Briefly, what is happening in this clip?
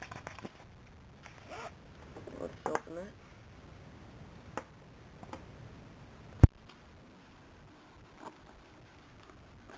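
A blade slitting the packing tape along the seam of a cardboard shipping box, in a series of short strokes with scattered clicks.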